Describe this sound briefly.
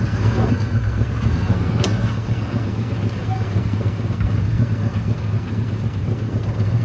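Land Rover Defender 90's engine running at low, steady revs as the 4x4 crawls over a rough off-road trial course.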